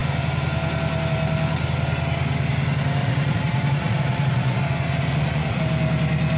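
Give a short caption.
Subaru WRX STI's turbocharged flat-four engine idling steadily, with a faint whine wavering slightly in pitch above the idle.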